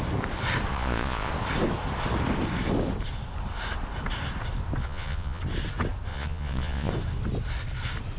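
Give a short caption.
Wind buffeting the microphone of a camera carried on a run: a steady, loud low rumble with the runner's footfalls ticking through it.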